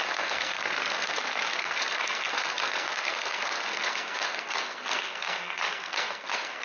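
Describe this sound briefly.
Theatre audience applauding.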